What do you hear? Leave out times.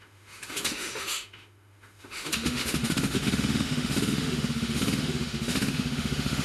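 Horex Regina single-cylinder four-stroke motorcycle being kick-started: about four kicks, each a loud clattering stroke.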